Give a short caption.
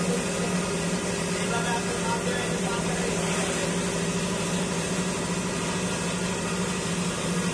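A machine motor hums steadily, with people talking in the background and a couple of sharp knocks of a blade on the chopping block.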